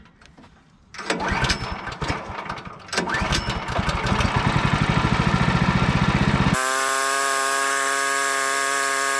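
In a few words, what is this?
sawmill engine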